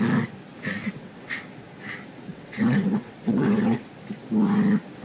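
Toy poodle puppy play-growling and yapping in about seven short bursts, spaced roughly half a second to a second apart.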